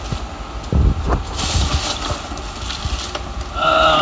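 Rummaging through boxed items and plastic: a couple of low thumps about a second in, a brief burst of plastic rustling, and light knocks and clicks of things being handled.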